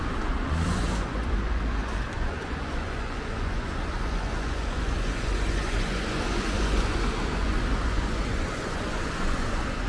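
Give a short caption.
Street traffic: motor vehicles passing with a low engine rumble whose pitch rises and falls.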